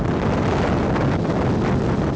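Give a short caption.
Strong wind from a nearby tornado rushing steadily over the microphone, mixed with the road noise of a vehicle driving.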